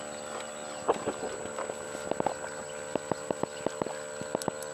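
Sharp knocks and taps while a hooked largemouth bass is landed beside a boat hull: one about a second in, a pair, then a quick run of five in under a second, and two more near the end.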